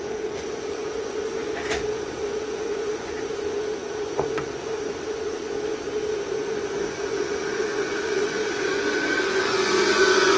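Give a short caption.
An electric motor running off a Mitsubishi FR-A740 variable-frequency drive under test, a steady electrical hum and whine.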